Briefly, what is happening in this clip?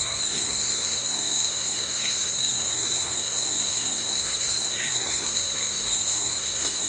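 Steady chorus of forest insects.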